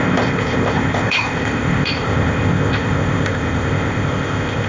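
Metal spoon stirring sauce in a ceramic bowl, clinking against the bowl with short ringing clinks about a second in, again shortly after, and twice near the end, over a steady low hum.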